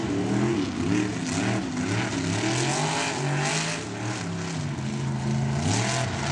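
Lifted mud truck's engine revving hard under heavy throttle as it charges over dirt mounds. The pitch swings up and down repeatedly, holds level for about a second in the middle, then climbs again near the end.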